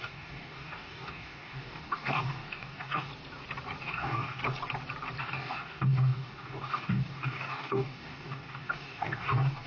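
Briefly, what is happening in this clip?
Canoe being paddled on choppy sea: paddle strokes and water slapping against the hull.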